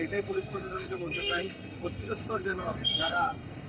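A man speaking Bengali to the camera, with street traffic noise behind his voice.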